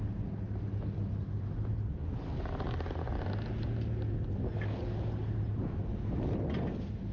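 A boat's engine running steadily with a low hum, mixed with wind buffeting the microphone and sea water against the hull.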